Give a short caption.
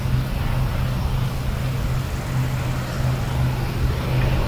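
New Holland CX8070 combine harvester running under load while harvesting wheat, with a tractor running alongside. It gives a steady low engine drone.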